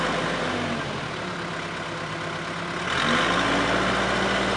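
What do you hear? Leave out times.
Case 580C backhoe-loader's diesel engine running.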